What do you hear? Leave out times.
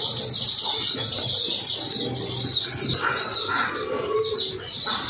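Birds chirping steadily in quick, high-pitched calls, with a couple of soft knocks.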